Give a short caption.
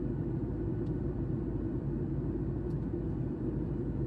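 Steady, loud low rumble of a Boeing 737's jet engines and airflow, heard from inside the cabin.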